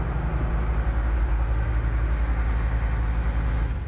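Tractor's turbo-diesel engine idling steadily, the rumble shifting a little near the end. It is running on its low idle, which is set too low.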